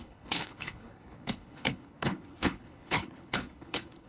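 Fingertips poking into a thick mound of slime, each press giving a short, sharp pop in a steady rhythm of about two to three a second.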